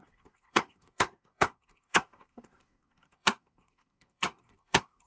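About eight sharp, separate knocks at an uneven pace with a pause in the middle, typical of hammer blows on pallet wood.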